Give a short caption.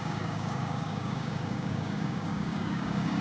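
Passing motor traffic.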